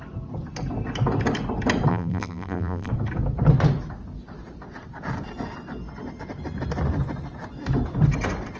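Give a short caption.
GlaStar nose gear being shaken by hand, rattling and clunking rapidly in three spells, the last the longest and loudest. The knocking comes from play in the nose gear.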